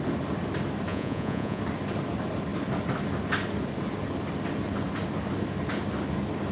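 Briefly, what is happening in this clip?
Indesit IDC8T3 condenser tumble dryer running: a steady drum-and-motor hum with scattered light clicks and taps.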